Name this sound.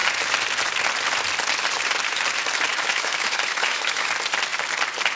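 audience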